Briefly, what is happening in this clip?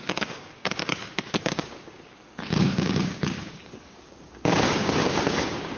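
1000-shot fireworks cake firing a dense barrage of shots and bursts in rapid succession, with fresh loud volleys starting suddenly several times.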